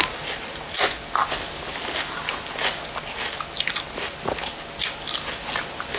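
A person chewing a mouthful of crunchy Frosted Flakes cereal close to a phone's microphone: soft, irregular crunches, with a sharper click about a second in.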